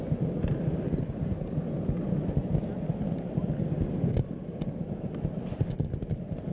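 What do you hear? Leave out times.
O gauge model train running along the layout's track, heard from on board: a steady rumble of its motor, gears and wheels on the rails, with many small clicks.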